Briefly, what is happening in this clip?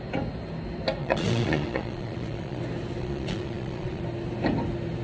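Steady low hum in a shop, with a few scattered metallic knocks and clunks as a Ram 1500 steering knuckle, with its hub and brake rotor attached, is moved by hand.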